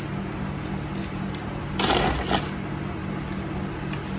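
Small dog treats being pushed into a red rubber treat ball by hand, giving two short scraping, rustling handling sounds, one about one and a half seconds in and one near the end, over a steady low hum.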